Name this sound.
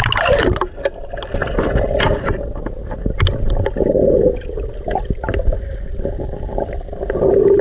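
water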